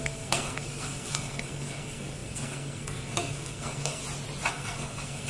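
Metal spoon stirring thick idli and dosa batter in a stainless steel bowl, with a few light clinks and scrapes of the spoon against the bowl. A low steady hum runs underneath.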